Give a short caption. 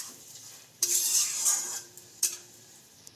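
Oyster mushrooms and onions sizzling in hot mustard oil in an iron kadai while a metal spatula stirs and scrapes them, with scattered clicks of the spatula against the pan.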